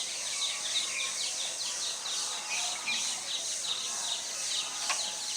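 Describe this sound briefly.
Outdoor ambience filled with a constant, dense high-pitched chirping.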